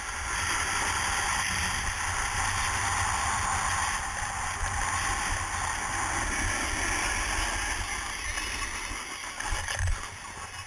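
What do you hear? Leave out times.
Steady rushing noise of a fast downhill run on packed snow: wind over the camera and the sliding hiss of the run.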